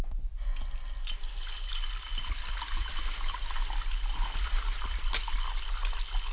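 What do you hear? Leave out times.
A steady low drone runs throughout under a thin, high, steady whine.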